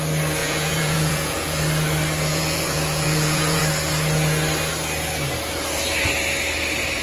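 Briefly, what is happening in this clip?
Electric palm sander with a rectangular pad and a dust-extraction hose, running steadily as it scuff-sands the primer on a cabinet door between coats.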